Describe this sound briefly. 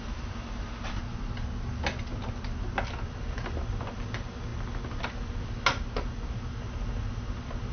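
Scattered plastic clicks and knocks from a Hyundai Palisade's plastic grille assembly being handled and worked at its edges.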